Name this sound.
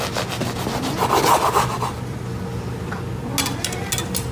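bread knife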